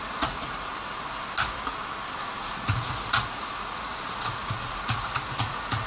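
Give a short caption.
Keystrokes on a computer keyboard.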